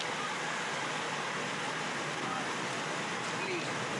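Steady roadside background hiss with faint voices of people talking now and then.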